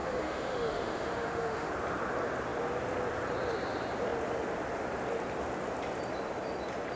Am Freibad, Bad Berka, Deutschland - Under Woodland
*Recording in AB Stereophony.
Prominent bird vocalization, scattered bird calls and distant drones of cars.
Recording and monitoring gear: Zoom F4 Field Recorder, RODE M5 MP, Beyerdynamic DT 770 PRO/ DT 1990 PRO.